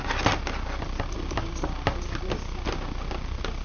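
Handling noise: faint rustling and scattered small clicks as loose wires and test leads are moved about by hand, over a low steady hum.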